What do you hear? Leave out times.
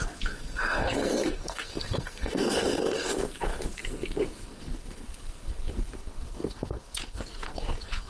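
A block of brown slush ice crackling as it is crushed and broken apart by hand, with meltwater dripping and chunks dropping into a glass dish of liquid.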